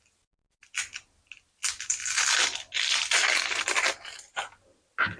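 Dry, papery outer skin being peeled off a halved onion by hand, crinkling and tearing for a couple of seconds in the middle, with a few smaller rustles near the end.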